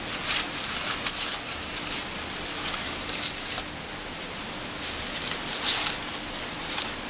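Tissue paper and a paper gift bag rustling and crinkling in short bursts, again and again, as a West Highland white terrier noses and chews into the bag.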